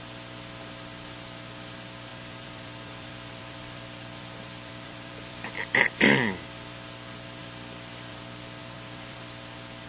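Steady electrical mains hum under faint hiss. About six seconds in comes a brief voice sound, under a second long and louder than the hum.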